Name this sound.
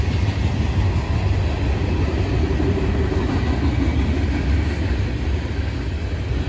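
freight train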